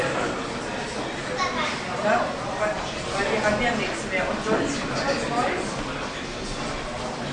Freiberg, terra mineralia, Bestellung eines Stein(!)ofenbrotes
Freiberg, Germany